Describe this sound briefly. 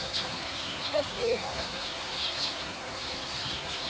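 Birds chirping and singing across an open field: many short, high calls scattered throughout over a steady hiss.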